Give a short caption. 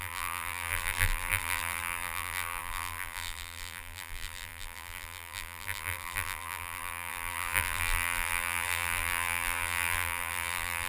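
Mountain bike descending a dirt singletrack. Tyres hiss and crunch over dry dirt and rocks, and the bike rattles with sharp knocks over bumps. A steady low rumble of wind on the microphone runs underneath.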